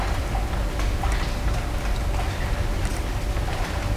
from/behind window, Mladinska, Maribor, Slovenia - night rain, june